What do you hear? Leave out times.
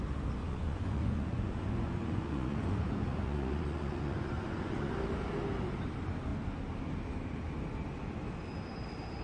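City street traffic: vehicle engines and tyres running by.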